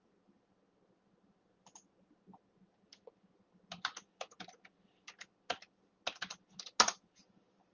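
Computer keyboard typing: scattered keystrokes begin about two seconds in and grow denser, with one louder click near the end.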